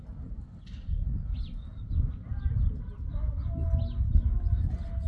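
Small birds chirping in short, scattered calls over a steady low rumble.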